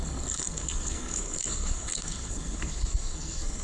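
A person chewing a piece of chicken wing with the mouth open to a close microphone: faint wet mouth clicks and smacks, a few sharper ones, and a dull low thump about three seconds in.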